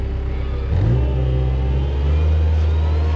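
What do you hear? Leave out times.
Gehl compact wheel loader's engine running steadily.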